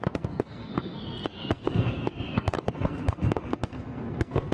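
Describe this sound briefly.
Aerial fireworks going off in a rapid barrage of bangs and crackling.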